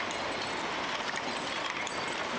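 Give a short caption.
Rows of mechanical punch presses running together as they stamp out small metal cups: a loud, steady, dense clatter of overlapping press strokes.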